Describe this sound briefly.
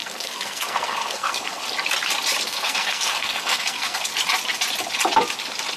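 Cooking sounds: eggs frying in hot oil in a pan, sizzling and crackling, alongside a pot of rice porridge being stirred.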